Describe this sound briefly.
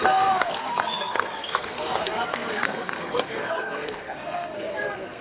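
Football players and a small crowd shouting and cheering as a goal goes in.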